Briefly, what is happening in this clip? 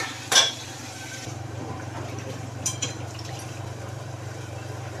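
A metal spoon scraping and clinking against the inside of a stainless-steel pressure cooker as a thick masala is stirred, with irregular clicks and a few louder knocks, over a faint steady hum.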